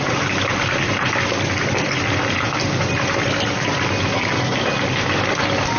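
Marinated, coated chicken pieces deep-frying in hot oil in a pan: a steady bubbling sizzle full of small crackles, with a few light taps of a fork against the pan as the pieces are turned.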